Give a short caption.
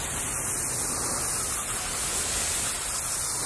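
High-pressure washer jet blasting road grime off a truck, a loud continuous hiss.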